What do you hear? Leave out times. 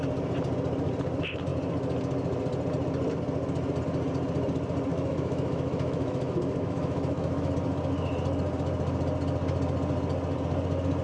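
Daimler Ferret scout car's Rolls-Royce six-cylinder petrol engine running steadily at an even pitch, with no revving.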